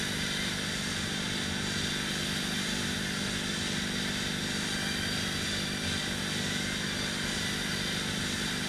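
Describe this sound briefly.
Indoor rowing machines' fan flywheels whirring steadily as two people row.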